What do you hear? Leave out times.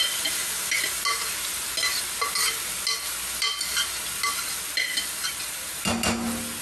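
Chunks of raw meat searing in hot oil in a granite-coated frying pan.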